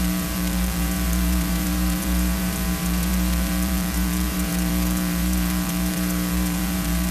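Steady electrical mains hum under constant hiss, unchanging throughout. It is transfer noise on a silent film, with no sound from the aircraft.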